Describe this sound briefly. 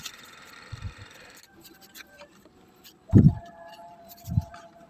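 Cut pieces of stiff cardboard handled and laid down on a table: a few dull knocks.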